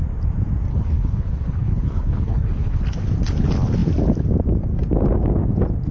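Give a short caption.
Wind buffeting the camera microphone, over which a hooked smallmouth bass splashes and thrashes at the water's surface as it is played in to the kayak.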